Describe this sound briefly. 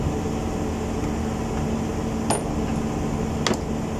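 Metal hand tools (sockets and extensions) clinking against each other and the car's bodywork.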